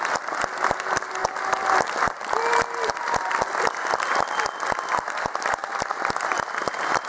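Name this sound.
audience applause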